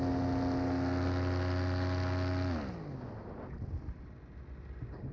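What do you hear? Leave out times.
A paramotor engine running steadily at cruise power.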